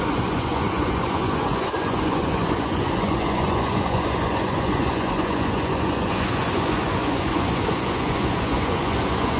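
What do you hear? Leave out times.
A small waterfall rushing steadily, an even hiss of falling water.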